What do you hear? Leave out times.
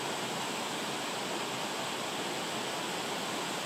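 A waterfall with a drop of over 30 metres, white water pouring down a rock wall: a steady, unbroken rush.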